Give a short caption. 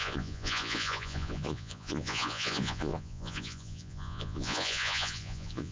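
Hooked snapper splashing and thrashing at the water surface beside a jet ski as it is lifted out on the line, in irregular splashes.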